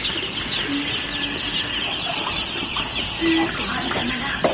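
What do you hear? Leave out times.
A large flock of four-day-old broiler chicks peeping continuously, a dense chorus of short, high, falling chirps.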